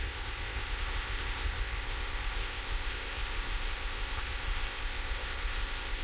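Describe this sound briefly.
Steady electrical mains hum and buzz with background hiss, a constant drone of many evenly spaced overtones that does not change.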